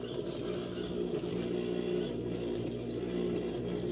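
Sewing machine running as it stitches fabric: a steady motor hum that dips briefly twice.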